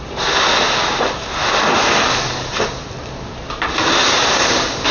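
Leaf rake sweeping dry fallen leaves across a concrete driveway: three long raking strokes of rustling and scraping, with a few light clicks in between.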